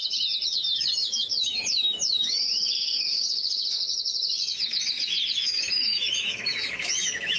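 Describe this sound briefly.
Canaries singing: long, rapid trills and chirps, one run of repeated notes following another without a break.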